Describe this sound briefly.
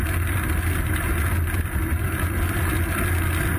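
Steady, loud wind and road rumble on a GoPro Hero 2 mounted on a moving road bike's seat post, a deep even drone with no break or change.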